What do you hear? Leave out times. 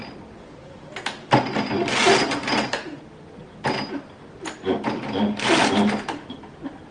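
Mechanism of a 1918 Brunsviga pinwheel compound calculator turning through its cycles.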